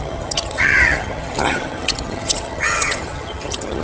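A bird calling twice with short calls, about a second in and again near three seconds, with a fainter call between them. Soft wet clicks come from fingers mixing rice into curry on a plate.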